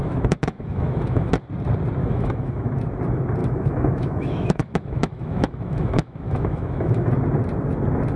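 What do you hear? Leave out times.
Fireworks display.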